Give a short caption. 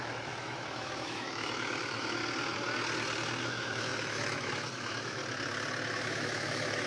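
Mahindra 415 DI tractor's four-cylinder diesel engine running steadily.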